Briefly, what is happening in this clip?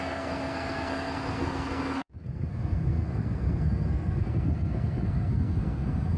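Subaru kei car engine idling in the open engine bay.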